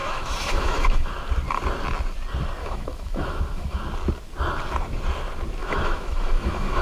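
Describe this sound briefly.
Two-stroke enduro dirt bike engine at low revs, picking up and dropping back in uneven bursts of throttle, with a rumble of wind and bumps on the helmet microphone.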